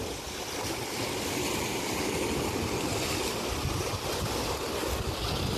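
Small sea waves washing and churning against the rocks at the foot of a cliff, a steady rush of surf. Wind buffets the microphone now and then with low rumbles, more often in the second half.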